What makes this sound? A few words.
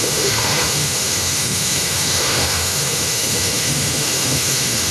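tap water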